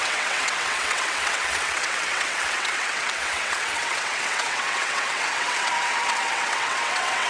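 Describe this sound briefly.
Audience applauding steadily, a dense sustained clatter of many hands clapping at the close of a speech.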